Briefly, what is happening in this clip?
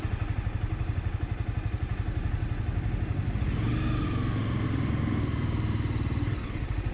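Honda CBR300R's single-cylinder engine running under way, with rushing wind and road noise.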